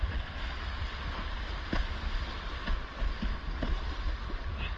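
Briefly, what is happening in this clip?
Whitewater creek rushing past a kayak, with occasional sharp splashes of paddle strokes and a low buffeting rumble on the microphone.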